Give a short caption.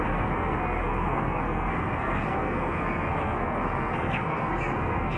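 Large cone exhaust fans of a closed broiler house running together, a loud, steady, unbroken drone with a faint hum.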